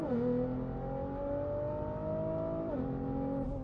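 Tuned 2018 Nissan GT-R's twin-turbo 3.8-litre V6, fitted with an aftermarket exhaust, accelerating through the gears, heard from inside the cabin. The engine note climbs steadily and drops sharply at quick upshifts, about a third of a second in and again about three seconds in, then holds steady near the end.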